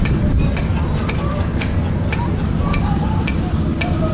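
Harbour-side ambience: a steady low rumble with sharp light clicks about twice a second, and faint distant voices.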